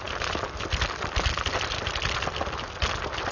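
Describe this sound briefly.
Motorbike riding at speed: the engine runs steadily under wind buffeting the microphone, with frequent small rattles and knocks from the bike over the road.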